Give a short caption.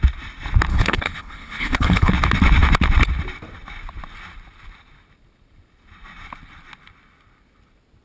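Bumping and rubbing of a GoPro mounted on a moving dog.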